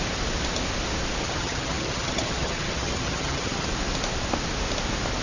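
A handful of faint computer mouse clicks, scattered irregularly, over a steady low background hiss.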